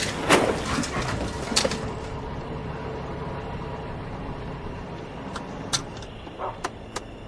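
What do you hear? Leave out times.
Porsche Boxster pulling up and idling.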